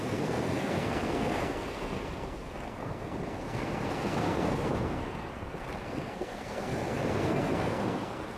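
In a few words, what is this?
sea waves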